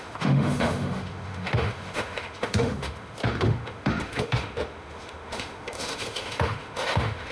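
A basketball bouncing on the ground after a shot, a run of sharp thuds that come closer together as it settles, then two more thuds near the end.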